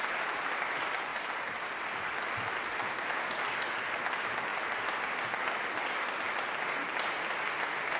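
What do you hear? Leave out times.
Large concert audience applauding, a steady, unbroken sound of many hands clapping.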